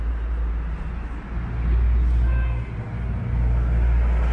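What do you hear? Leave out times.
City street traffic: vehicles pass one after another, each swelling and fading, over a steady low rumble.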